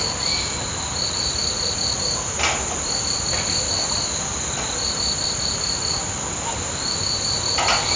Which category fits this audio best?
Soundscapes > Other